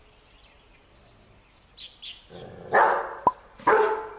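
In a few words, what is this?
dog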